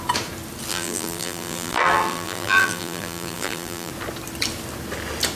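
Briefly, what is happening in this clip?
Metal chopsticks and utensils clinking and scraping against a metal pot and a glass baking dish while instant ramen noodles are eaten and served, with soft chewing between.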